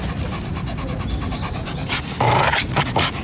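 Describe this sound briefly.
Shih Tzu panting hard in quick, irregular huffs with a stick clamped in its teeth while playing tug-of-war.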